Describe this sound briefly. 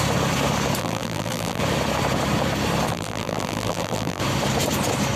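Auto-rickshaw's small engine running steadily under way, heard from inside the open cabin with road and traffic noise.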